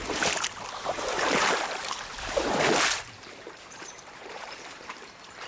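Water sloshing and swishing around legs as someone wades through shallow floodwater: three loud strides about a second apart, then fainter water sounds.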